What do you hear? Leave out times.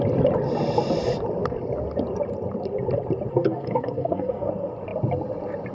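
Scuba breathing recorded underwater: a steady bubbling rumble of exhaled bubbles from a regulator.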